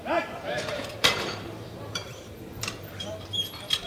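A short shout, then a single sharp metal clank about a second in as the loaded barbell is set back into the bench-press rack, followed by a few lighter clicks and knocks.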